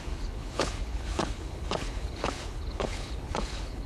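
Footsteps of a person walking at a steady pace, about two steps a second, each step a short sharp tap.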